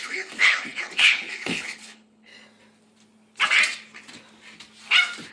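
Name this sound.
dog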